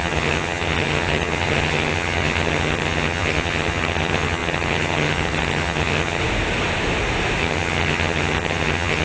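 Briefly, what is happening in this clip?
Large concrete sculptural fountain: heavy streams of water pouring from square concrete spouts and splashing into its pool, a steady rushing sound.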